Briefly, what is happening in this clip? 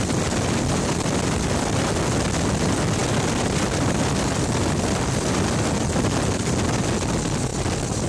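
Gas turbine engine of a Rover Jet 1 recreation running under way, heard from the open cockpit as a steady rush with a strong high hiss, mixed with wind on the microphone.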